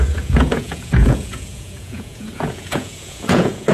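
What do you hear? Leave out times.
Folded cordless lawn mower being wheeled over a doorway and handled into its upright storage position: a string of knocks and clunks from its plastic deck, wheels and handle.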